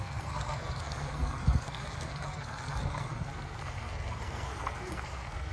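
Shallow river current running over and around rocks, a steady rushing, under a low rumble, with a thump about one and a half seconds in.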